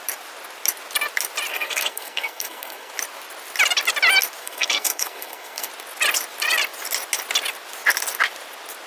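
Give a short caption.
Metal spoons clicking and scraping against each other and against metal muffin trays as cake batter is spooned into paper cupcake cases: irregular sharp clinks with short bursts of scraping now and then.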